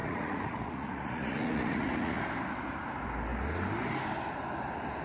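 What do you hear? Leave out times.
Road traffic.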